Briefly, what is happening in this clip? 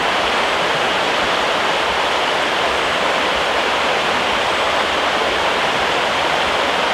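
River water rushing in a steady, unbroken roar.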